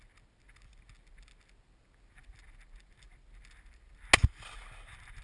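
A single loud double-barrelled shotgun shot about four seconds in, fired at a rabbit and missing, with a short trailing echo. Before it, faint footsteps and rustling through grass.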